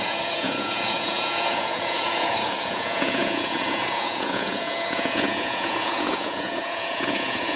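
Electric hand mixer running steadily, its beaters whipping eggs, sugar and flour in a metal bowl into a pale, fluffy cake batter.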